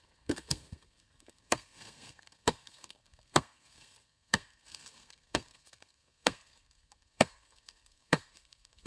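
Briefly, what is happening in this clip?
Machete chopping into a dead wooden branch.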